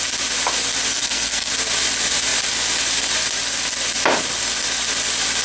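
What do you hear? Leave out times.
Diced onion sizzling in hot olive oil in a skillet.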